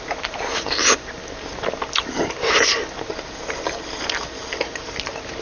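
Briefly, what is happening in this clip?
Close-miked biting and chewing of a pizza slice topped with fresh arugula.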